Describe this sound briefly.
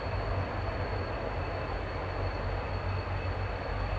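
Two Rolls-Royce Tyne turboprop engines of a Breguet Atlantique running as it taxis and lines up, a steady high turbine whine over a low propeller drone.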